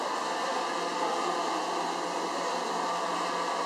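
DJI Phantom 3 Professional quadcopter hovering, its propellers giving a steady whirring hum over the even background din of a crowded hall.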